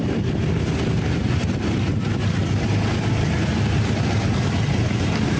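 Small motorbike engines running steadily at low riding speed, with a steady rush of wind and road noise, heard from a moving motorbike.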